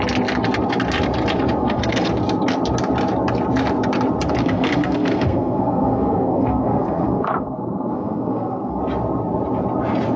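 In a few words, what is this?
soap wrapper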